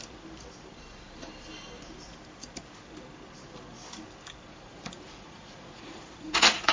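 Light clicks and taps of a Galaxy Note9 mainboard being fitted into the phone's frame by hand. A quick run of louder clicks comes near the end as the board is pressed down into place.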